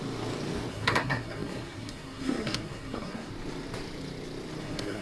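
Motor vehicle engines running steadily, with a few sharp clinks of porcelain bowls and utensils, about a second in and again near the end.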